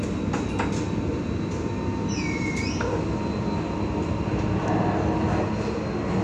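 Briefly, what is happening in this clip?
Inside the cabin of a moving Alstom Citadis X05 light rail tram: the steady low running rumble of the tram on its rails, with a few light clicks and knocks.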